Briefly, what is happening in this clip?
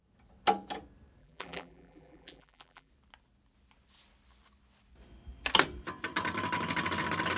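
Two sharp clicks.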